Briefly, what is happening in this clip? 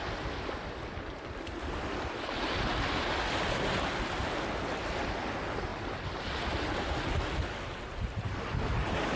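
Ocean surf.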